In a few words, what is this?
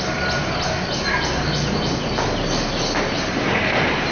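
chirping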